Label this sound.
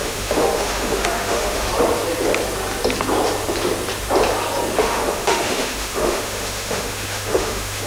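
footsteps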